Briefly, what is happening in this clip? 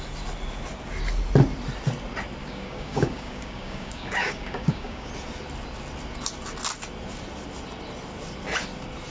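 Occasional light knocks and scuffs of cycling shoes on a wooden deck as the wearer shifts and steps.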